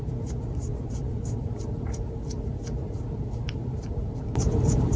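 Small screwdriver turning tiny cheese-head screws into a model locomotive's metal cylinders and chassis: faint scratchy ticks, about three a second, over a steady low hum that gets louder near the end.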